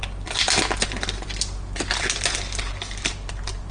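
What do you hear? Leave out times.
Foil wrapper of a Panini Optic basketball card pack being torn open and crinkled by hand.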